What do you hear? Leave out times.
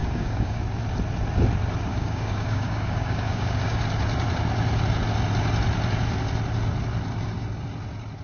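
A farm machine's engine running steadily.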